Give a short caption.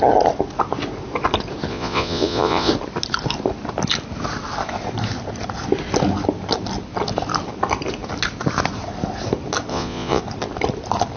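Close-miked mouth sounds of a person eating cotton candy: dense, irregular wet clicks and lip smacks as the floss is chewed and dissolves in the mouth.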